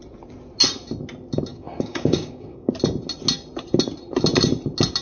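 Wire whisk beating eggs into dry waffle mix in a stainless steel bowl: irregular scraping and clinking strokes that come faster in the second half, after a sharp clack about half a second in.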